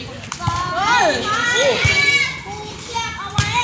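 Players' high-pitched shouts and calls during a volleyball rally, with three sharp smacks of the ball being hit, the last and loudest near the end.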